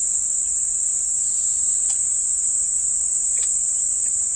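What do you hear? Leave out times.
A chorus of crickets or similar insects, one steady high-pitched drone that does not let up.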